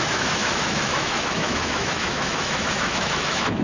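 Water pouring and splashing off a water wheel, a steady rushing spray that cuts off suddenly near the end, followed by a short low thump.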